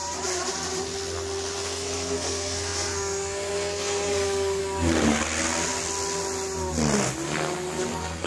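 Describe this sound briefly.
Electric Goblin 500 RC helicopter in 3D flight.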